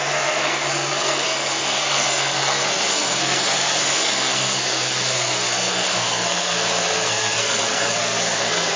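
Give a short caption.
Turbocharged International Harvester diesel tractor engine running hard under full load while pulling a weight-transfer sled.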